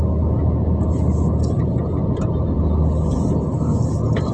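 Steady low rumble of a car's engine and tyres, heard from inside the moving car's cabin.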